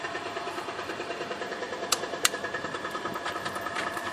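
Suzuki Bandit's inline-four engine idling steadily, with two sharp clicks about a third of a second apart near the middle.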